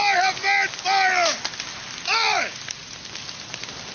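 A man's loud, high-pitched triumphant shouts, four in about the first three seconds, each dropping in pitch at its end. Beneath them is a steady crackling hiss from the open fire.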